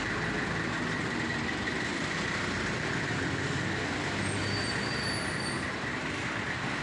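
Diesel engine of a 1963 Toyota military weapons carrier truck running steadily as the truck is driven off at low speed, with a faint high squeak or two about two thirds of the way through.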